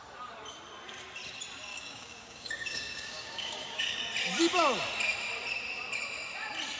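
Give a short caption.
Gym sound from a basketball game: the ball bouncing on the hardwood and voices of players and spectators echoing in the hall.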